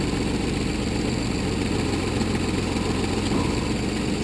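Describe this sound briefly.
1981 Ford 555 backhoe engine running steadily while the backhoe digs.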